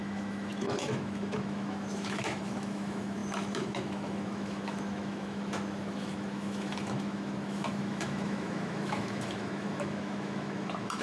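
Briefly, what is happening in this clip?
Metal ladle clinking and knocking against steel and aluminium cooking pots, in irregular clusters of sharp clicks, over a steady low hum from the kitchen's gas stove equipment.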